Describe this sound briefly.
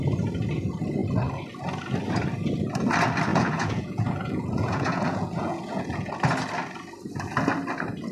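JCB 3DX backhoe loader's diesel engine running under load as the backhoe arm works.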